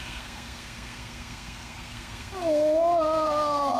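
One long, slightly wavering meow, about a second and a half long, starting past the middle.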